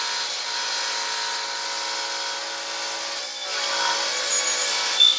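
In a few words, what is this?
table saw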